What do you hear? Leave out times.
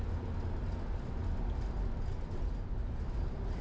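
Inside an Irizar ie tram battery-electric bus cruising at speed: steady low road and tyre rumble with a faint steady hum.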